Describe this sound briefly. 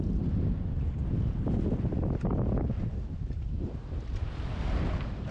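Wind buffeting the microphone, with water sloshing and splashing around a landing net held in shallow bay water, and a few short splashes along the way.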